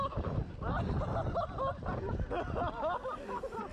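Several riders' voices calling out over a low wind rumble on the microphone. The rumble drops away about three seconds in.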